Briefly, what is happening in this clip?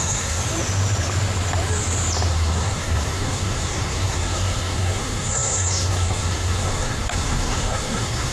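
Insects droning.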